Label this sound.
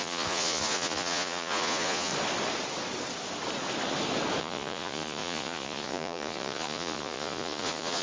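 ocean surf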